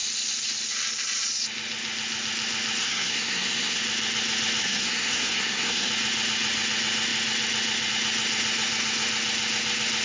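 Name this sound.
belt grinder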